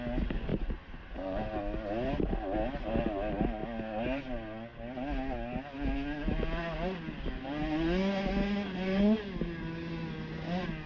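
Dirt bike engine under hard riding, its pitch rising and falling quickly and constantly as the throttle is worked, held higher for a moment about eight seconds in.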